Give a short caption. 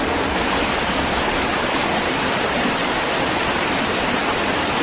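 Small woodland waterfall and stream cascading over mossy rock ledges into a shallow pool.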